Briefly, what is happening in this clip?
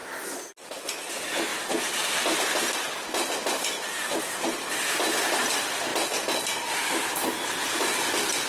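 Sri Lankan diesel power set running along the track.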